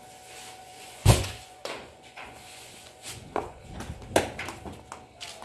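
Several dull thumps of heavy grain sacks being dropped and stacked, the loudest about a second in and another about four seconds in, with footsteps on a concrete floor.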